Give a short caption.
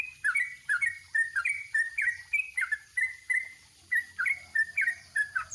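Yellow-vented bulbul (trucukan) singing its long 'double roll'.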